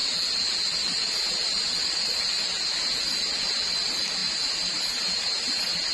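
A steady high-pitched chorus of night insects over the low hiss and crackle of a wood-ember fire grilling a chicken, with one sharp pop from the fire just after the start.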